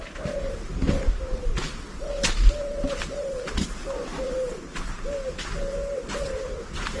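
A bird repeating a low, hollow, cooing call in a steady run of short notes, mostly in pairs with the second note a little lower. Irregular footsteps are heard underneath.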